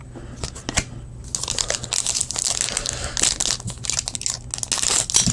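Foil wrapper of a hockey card pack crinkling and tearing as it is ripped open. It starts about one and a half seconds in, after a quiet start broken by a single click.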